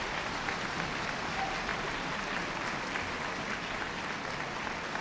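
Sustained applause from a theatre audience and the cast, a steady dense clapping that neither builds nor fades.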